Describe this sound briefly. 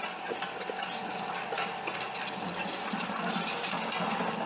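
Automatic chicken meat-and-bone separating machine running while it processes chicken pieces: a steady motor hum under dense, irregular clicking and rattling.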